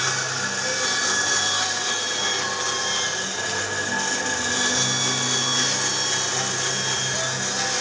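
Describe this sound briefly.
An electric power tool running steadily and working wood.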